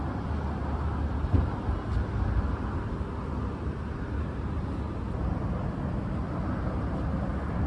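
Steady outdoor road-traffic noise, an even hum of passing cars.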